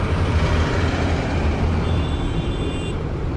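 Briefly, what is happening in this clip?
Diesel engines of a line of farm tractors, John Deere and New Holland among them, running close by.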